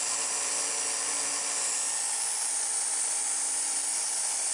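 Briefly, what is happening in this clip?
Revere P-90 movie projector running steadily under its own motor, a continuous whirring hum with high hiss from the motor and the cam-driven mechanism.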